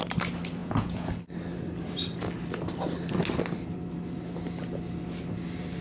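A dog biting into a cracker and chewing it, crunching: a quick run of sharp crunches right at the start, another about a second in, then scattered crunches over the next few seconds.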